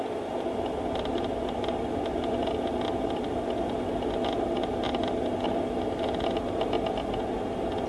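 Jet airliner engines running steadily: an even hum and whine holding one pitch, with faint crackle on top.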